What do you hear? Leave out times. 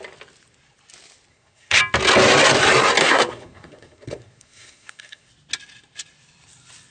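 Loads of soil and dark compost dropped onto bare, stony dirt ground, each landing with a loose crunching rush.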